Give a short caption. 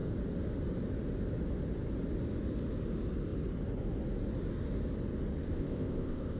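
Steady rushing of river water pouring over a low weir: a constant, even low rush with no separate events.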